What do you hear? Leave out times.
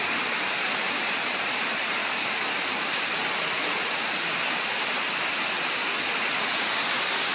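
Heavy rain pouring down, a steady hiss.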